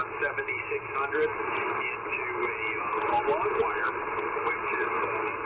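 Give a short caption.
A distant station's single-sideband voice received on 40 metres through the Yaesu FT-710 transceiver's speaker, thin and narrow-band, buried in steady hiss with frequent crackling clicks.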